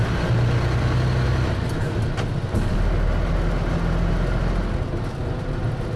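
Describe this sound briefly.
Mitsubishi Fuso Aerostar city bus with a manual gearbox, heard from inside the cabin while running. The engine note rises and falls several times as it pulls, shifts and eases off, with a few short sharp air-brake sounds.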